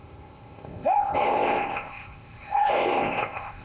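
Rifle salute fired by an honour guard: three volleys, each a sharp crack that trails off. The volleys come roughly a second and a half apart, the last near the end.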